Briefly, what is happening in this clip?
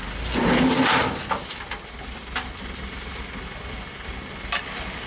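Dump truck unloading soil: the engine runs while earth slides and pours from the raised bed.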